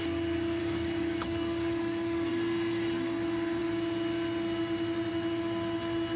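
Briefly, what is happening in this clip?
Steady mechanical drone of running machinery.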